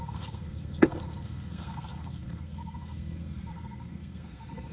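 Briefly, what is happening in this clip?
Rural outdoor ambience over a steady low hum.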